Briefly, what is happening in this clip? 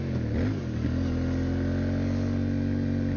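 Yamaha Ténéré 700's parallel-twin engine turning over steadily at low revs.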